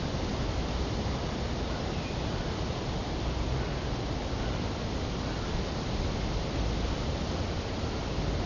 Сергиев Посад, Московская обл., Россия - Wind noise in the trees
Wind noise in the trees. The wind gets stronger, weakens and then gets stronger again. Sometimes you can hear the creak of trees and birds and the noise of traffic in the distance.
Recorded with Zoom H2n, surround 2ch mode
Центральный федеральный округ, Россия, 30 May 2021